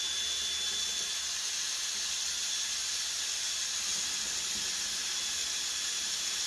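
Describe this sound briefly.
Cordless drill boring a corner hole through a boat's deck.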